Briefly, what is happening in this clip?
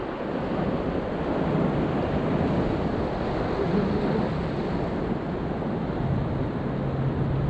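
Sea surf surging and washing over a rocky shore in a steady, continuous wash, with wind rumbling on the microphone.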